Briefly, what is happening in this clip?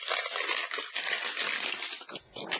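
Thin plastic wrap on a Mini Brands capsule ball crinkling and tearing as it is peeled off by hand.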